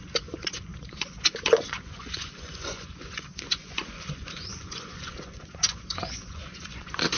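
People eating with their hands from opened sea urchin shells: quiet, scattered small clicks and taps of fingers and spiny shells, with eating noises in between.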